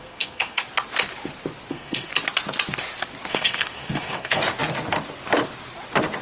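Small puppy paws and claws scrabbling and tapping on a puppy training pad as two Chihuahua puppies romp: a run of irregular quick taps and scratches.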